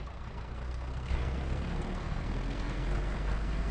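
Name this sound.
tractor engine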